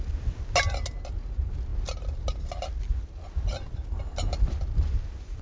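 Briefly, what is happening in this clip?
Metal camping cookware being handled: several sharp clinks and knocks that ring briefly.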